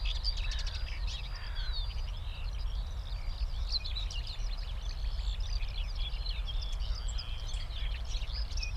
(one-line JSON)
{"title": "Tempelhofer Feld, Berlin, Deutschland - morning ambience /w Common whitethroat", "date": "2022-05-06 08:25:00", "description": "spring morning ambience at former Tempelhof airport, a Common whitethroat (Dorngrasmücke, Curruca communis) calling nearby, a Nightingale in a distance, Skylarks and others too.\n(Sony PCM D50, Primo EM272)", "latitude": "52.48", "longitude": "13.41", "altitude": "41", "timezone": "Europe/Berlin"}